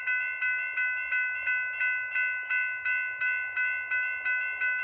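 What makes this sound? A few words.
crossing bell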